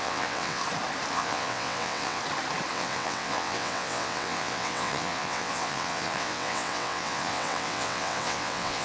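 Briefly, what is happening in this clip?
Shallow rocky river or stream flowing over stones, a steady, even rush and babble of water.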